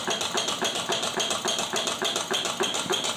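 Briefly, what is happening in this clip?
Homemade soda-can Stirling engine running with a fast, even clatter from its can, cam and flywheel linkage, pretty loud. It has just been taken off its candle heat and keeps running as it cools.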